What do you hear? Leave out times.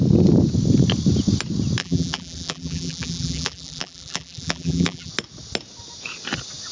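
A metal digging tool tapping and scraping into wet, stony soil in quick runs of sharp clicks, with a rougher crunch of earth now and then. Insects chirr steadily in the background.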